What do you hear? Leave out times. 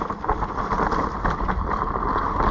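Steady wind rush on the microphone over the rumble and rattle of a vehicle riding down a rough, rocky trail.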